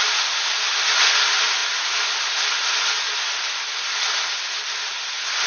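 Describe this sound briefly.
Rust-Oleum Professional Series aerosol spray paint can spraying a gray top coat in a continuous hiss that rises and falls slightly in loudness.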